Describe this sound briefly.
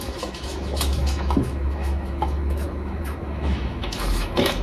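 Someone drinking water from a plastic bottle in long swallows.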